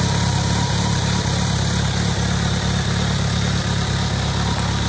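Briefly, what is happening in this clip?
Kawasaki ZRX1200 DAEG's liquid-cooled inline-four idling steadily through an aftermarket PMC megaphone exhaust.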